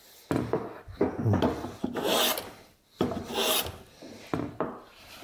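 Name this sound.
nail gun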